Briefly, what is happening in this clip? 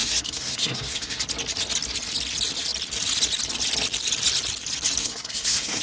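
Bats chittering: a dense, unbroken stream of tiny high clicks and squeaks that wavers in loudness but never stops.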